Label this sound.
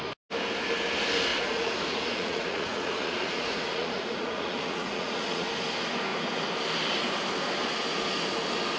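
jet engine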